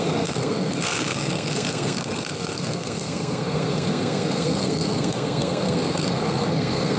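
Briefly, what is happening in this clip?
Meat sizzling in a pan over a gas burner.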